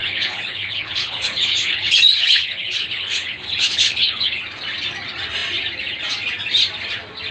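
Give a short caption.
Many budgerigars chattering at once: a dense, continuous stream of chirps and warbles, with a few louder calls standing out.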